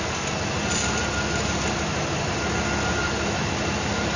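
Pickup truck engine idling steadily, heard close at the open hood, with a faint thin whine over it. It is running on a hydrogen-gas feed from an electrolysis setup while the gasoline supply is being shut off.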